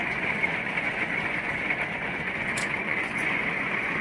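Steady background hiss of room noise, with a few faint light clicks about three seconds in as coins are handled in the palm.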